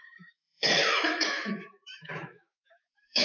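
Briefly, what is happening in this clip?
A person coughing.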